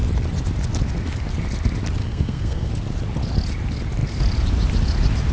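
Hands patting and pressing loose rice-husk and coconut-coir potting mix around a stump in its pot: a run of small, irregular taps and rustles.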